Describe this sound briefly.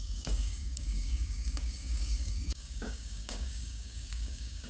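Open wood fire crackling with sharp pops, and eggplants and tomatoes on metal skewers sizzling as they roast and char in the flames.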